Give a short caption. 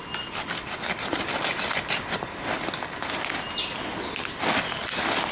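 Knife cutting and scraping through the hide of a hanging deer carcass as it is skinned: a run of sharp snicks and clicks.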